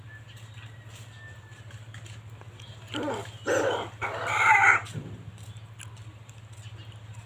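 Rooster crowing once, a call of about one and a half seconds in three parts, the last part the longest and dropping in pitch at the end.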